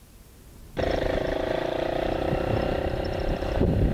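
Gladiator Valentino GP-2 200cc motorcycle engine running as the bike pulls away, heard from the rider's seat. The steady engine note comes in abruptly about a second in, after a faint first second.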